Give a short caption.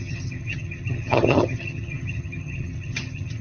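Insects chirring steadily in the grass.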